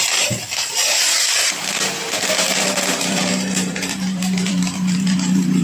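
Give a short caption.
Fried rice being stirred and tossed with a spatula in an enamel pot: a dense, grainy scraping rustle of rice with scattered clicks of the utensil against the pot.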